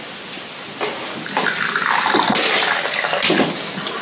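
Tea being poured from a metal teapot into a cup: liquid trickling and splashing, starting about a second in, with a louder splash in the middle.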